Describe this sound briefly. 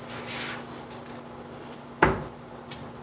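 Darts striking a dartboard.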